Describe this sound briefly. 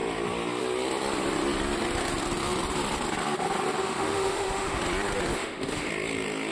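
Motorcycle engine running hard as the bike circles the vertical wooden wall of a well-of-death drum. The engine note rises and falls continuously as it goes round.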